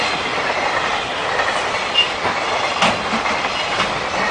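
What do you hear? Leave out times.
JR Freight container train passing at speed.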